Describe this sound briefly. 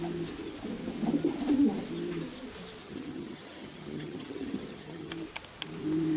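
Racing pigeons cooing in their loft, several low, repeated coos overlapping one after another.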